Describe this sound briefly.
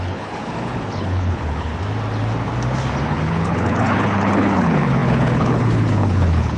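A supercar engine at a low idle that revs up smoothly.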